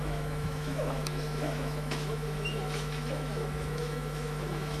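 Steady electrical hum from the hall's sound system, with faint scuffs and rustling of performers moving on the stage floor and a sharp click just under a second in.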